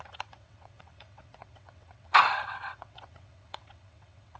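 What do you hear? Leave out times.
Scattered light clicks over a low steady hum.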